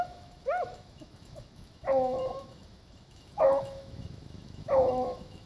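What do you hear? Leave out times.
Pack of beagles baying as they run a rabbit's scent trail.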